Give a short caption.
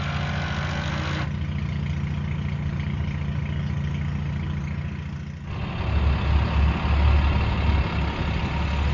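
An engine runs steadily with a constant low hum.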